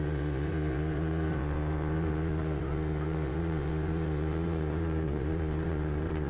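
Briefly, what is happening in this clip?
Yamaha NMAX 155 scooter's single-cylinder engine running through a CRP bolt-on aftermarket exhaust, holding a steady pitch under throttle as the scooter gathers speed, the CVT keeping the revs constant. Wind rushes over the microphone.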